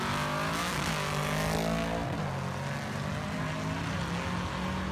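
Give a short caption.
Manual-transmission drag cars launching off the line.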